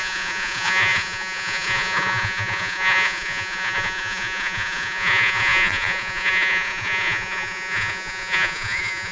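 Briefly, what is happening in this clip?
Fat bike rolling over snow.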